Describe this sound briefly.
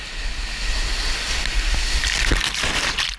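Rushing whitewater of a boulder-strewn mountain river heard close on a kayaker's camera.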